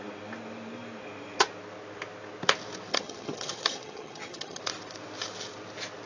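BSR C129 record changer cycling, its tonearm setting down on the LP: a sharp click about one and a half seconds in, then scattered clicks and pops of the stylus in the lead-in groove through the speakers, over a low steady hum.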